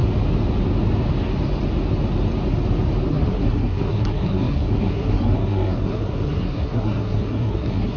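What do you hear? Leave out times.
Steady low road rumble of a moving car, tyres and engine heard from inside the cabin.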